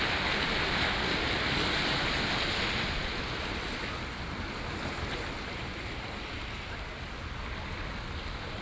at the seaside, Bird sound, Sound of the waves, tide